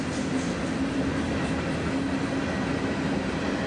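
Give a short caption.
Covered hopper cars of a long freight train rolling steadily past, with wheels clacking over rail joints and a steady low hum from the running gear.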